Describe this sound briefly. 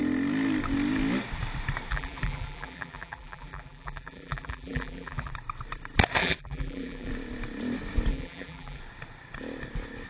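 Dirt bike engine ridden hard along a bumpy trail, the revs rising and falling again and again, with wind on the microphone and knocks from the bumps.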